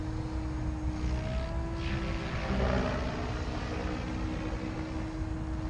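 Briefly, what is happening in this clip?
Goblin 700 radio-controlled helicopter in flight: a steady rotor and motor hum with a constant whine, swelling louder and sweeping in tone several times as it passes closer.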